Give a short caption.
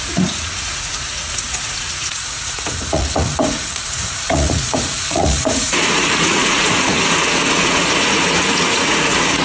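Pork steaks and sliced onions sizzling as they fry in hot oil in a nonstick pan: a steady sizzle with small spitting ticks.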